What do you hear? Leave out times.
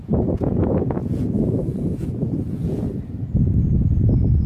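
Wind buffeting the handheld camera's microphone as a low, steady rumble, with a few soft thumps of footsteps through long grass as the camera-holder walks.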